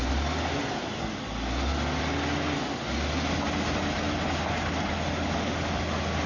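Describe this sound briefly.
Komatsu D85ESS-2 bulldozer's diesel engine running loudly.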